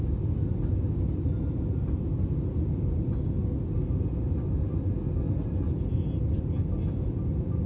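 Steady low rumble of engine and airflow noise inside the cabin of an Airbus A320 descending on approach.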